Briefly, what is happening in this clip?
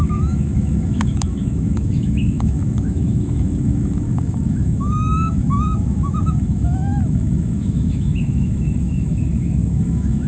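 Steady low outdoor rumble with a few short, high, arching animal calls scattered through.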